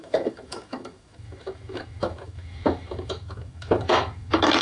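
Hands handling the plastic dust chute and housing of a DeWalt DW735 thickness planer, which is switched off: scattered light clicks and taps of plastic and screws. Near the end there are two louder, scraping handling noises as the chute is worked loose.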